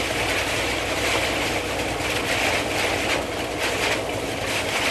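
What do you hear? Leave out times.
Heavy storm rain and wind battering a car, heard from inside the cabin as a steady loud rushing noise.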